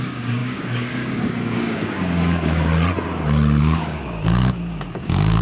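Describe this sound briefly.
Off-road 4x4's engine revving hard in repeated bursts as it climbs a muddy slope and comes close.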